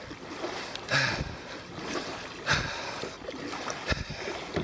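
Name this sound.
kayak paddle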